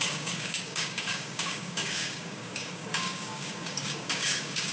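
Metal spatulas scraping and clacking on a steel teppanyaki griddle as fried rice is chopped and turned, in quick irregular strokes, over the sizzle of the rice frying. The scraping gets denser near the end.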